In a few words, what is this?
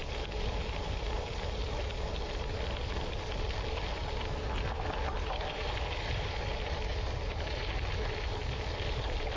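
vehicle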